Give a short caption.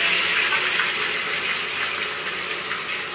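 Ginger-garlic paste sizzling in hot oil in an aluminium pressure-cooker pot, a steady hiss that eases slightly, with a metal ladle stirring and clicking against the pot a couple of times.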